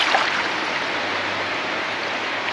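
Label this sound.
sea waves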